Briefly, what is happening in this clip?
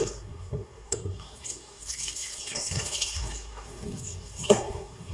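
Kitchen tap running into a stainless steel sink while whole tilapia are rinsed and rubbed by hand under the stream.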